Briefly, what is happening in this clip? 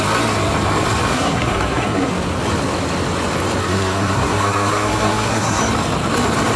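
Road and wind noise from a moving vehicle.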